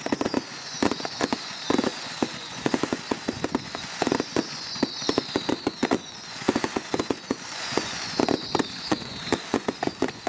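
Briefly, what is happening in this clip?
Fireworks barrage.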